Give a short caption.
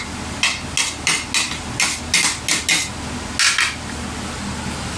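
A metal ladle knocking and scraping against a pot while stirring chopped pig face meat frying in it, over a steady sizzle.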